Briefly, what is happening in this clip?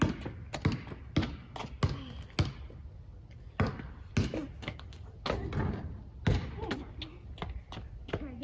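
Basketball bouncing on an asphalt driveway.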